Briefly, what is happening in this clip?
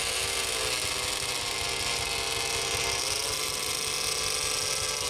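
Small two-stroke model engines with tuned pipes on a multi-engine RC micro-pulling tractor, running at high revs with a buzzing tone.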